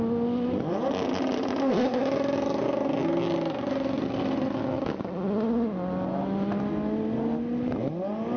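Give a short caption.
FIA Formula Two single-seaters, each with a turbocharged 1.8-litre Audi four-cylinder, passing one after another at racing speed. Each engine note swoops down in pitch as a car goes by, with stepped rises as the drivers shift gear, the cars overlapping almost without a break.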